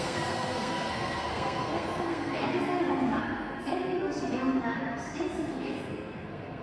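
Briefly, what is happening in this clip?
An E7/W7-series Shinkansen train pulls out of the platform, its cars passing with a steady rush of noise and a motor whine that slowly rises in pitch as it gathers speed.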